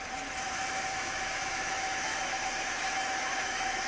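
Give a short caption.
Steady train noise heard inside a Prague metro car of the 81-71 type, standing at an underground platform.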